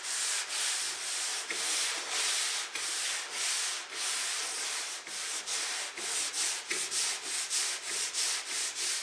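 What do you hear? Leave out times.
Sandpaper on a hand sanding block rubbing over a car trunk lid's paint and body filler, in a steady rhythm of quick back-and-forth strokes. This is block sanding to level the panel's highs and lows before primer.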